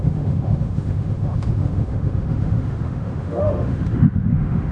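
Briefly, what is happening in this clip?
Steady low rumble with wind buffeting the microphone.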